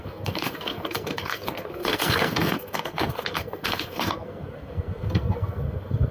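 Crinkling and rustling of a plastic pouch of slime supplies being handled, loudest about two seconds in and stopping after about four seconds.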